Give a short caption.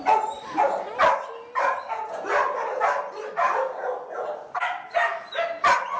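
Several kennelled shelter dogs barking continuously, the barks overlapping with no pause.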